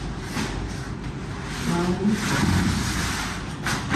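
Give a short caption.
Wrestlers scuffling on foam floor mats, with several dull thuds of bodies hitting the mat.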